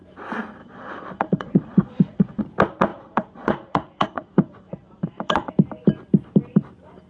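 A fork clinking against a bowl in quick repeated taps, about three a second, as it mashes hard-boiled egg yolk. The loudest clinks come near the end, after a short pause.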